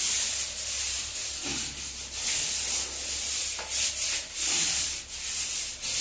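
A paint roller loaded with paint rolled up and down a wall: faint, repeated swishing strokes, roughly one a second, over a steady low hum.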